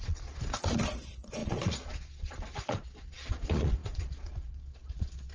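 Soft flapping rustles made to imitate a bird's fluttering wings and tease a cat, in a few short bursts, the loudest about half a second in and about three and a half seconds in.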